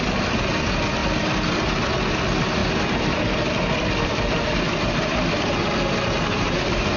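Small go-kart engines running steadily as the karts drive along, a dense, even rumble.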